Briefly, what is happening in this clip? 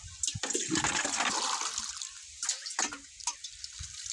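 Water poured from a metal pot splashing onto the ground, in several separate bursts.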